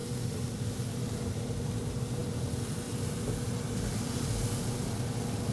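Yoder YS640s pellet grill running with its lid open: a steady hiss over a low, even hum, the hiss growing slightly brighter a little past halfway.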